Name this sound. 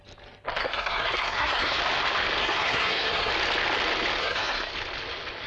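noise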